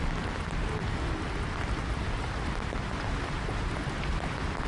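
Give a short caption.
Steady rain falling on paths and foliage, with individual drops landing close by as sharp taps at irregular intervals.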